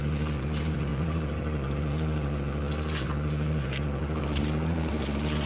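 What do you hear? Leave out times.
Boat engine running steadily at a constant low drone.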